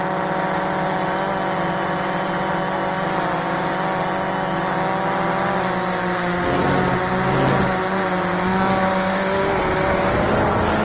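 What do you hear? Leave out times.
Cheerson CX-20 quadcopter's motors and propellers running steadily in flight, heard from the drone's own camera.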